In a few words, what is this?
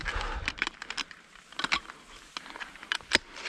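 ice axe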